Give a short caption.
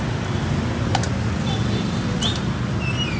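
Steady low rumble of street traffic, with a few sharp clinks of a noodle strainer and bowls at the pot.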